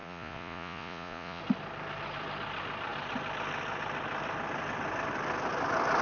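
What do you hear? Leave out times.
Ford Model T cars, each with a four-cylinder side-valve engine, driving past on tarmac.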